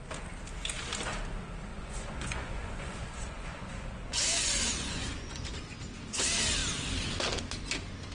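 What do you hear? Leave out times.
Handling noise from taking apart an LCD TV: scattered sharp clicks and knocks of plastic bezel and frame parts being pried and set down.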